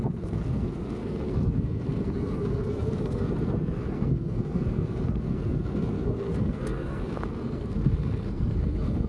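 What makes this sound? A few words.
wind noise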